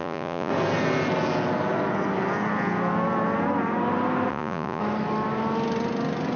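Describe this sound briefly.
Several racing car engines running at once, their pitch slowly rising and falling, overlapping throughout.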